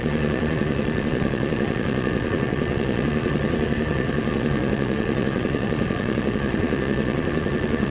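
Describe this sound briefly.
Engine-driven mobile rice mill (selep padi) running steadily.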